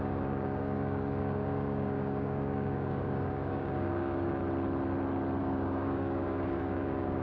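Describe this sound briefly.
Paramotor's two-stroke engine and propeller running steadily at flight power.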